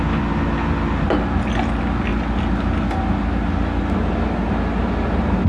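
Ice cubes clinking and crackling in a tall glass as coffee is poured over them, with a few sharp clinks, over a steady low mechanical hum from a kitchen appliance.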